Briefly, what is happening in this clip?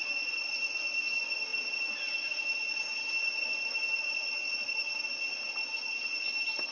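Insects droning in a steady high-pitched tone.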